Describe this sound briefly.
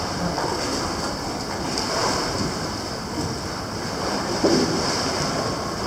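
Indoor swimming pool ambience: a steady wash of water lapping and moving in the pool.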